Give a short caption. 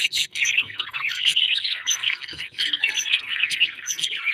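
A flock of budgerigars chattering and warbling: dense, continuous chirps and squawks.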